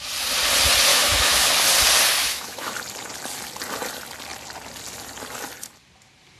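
Hot halva mixture of syrup, butter and flour sizzling and hissing in a large pot: a loud rush for about two seconds, then quieter sizzling with small scrapes of a wooden spoon. About six seconds in it gives way to faint rain.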